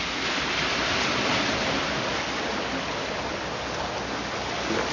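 Steady wash of sea water against a rocky granite shoreline.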